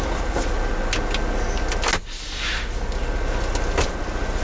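Semi-truck's diesel engine running, heard from inside the cab, with two sharp clicks about two seconds apart in the second half.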